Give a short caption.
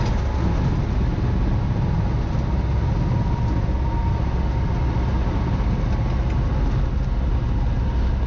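Cessna 172's piston engine at low power with the propeller turning, heard from inside the cabin as the plane rolls out on the runway after landing: a steady, loud drone.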